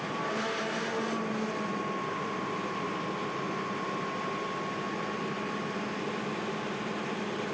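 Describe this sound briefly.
Smeal fire truck's diesel engine and fire pump running steadily at pump speed, near 1,100 rpm, with a steady whine, while the pump is cavitating.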